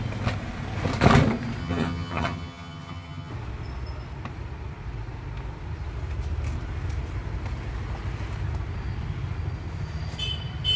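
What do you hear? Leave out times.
Steady low rumble of background road traffic.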